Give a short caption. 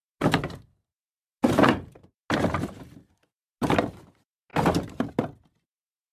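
Pieces of wood tossed down one after another.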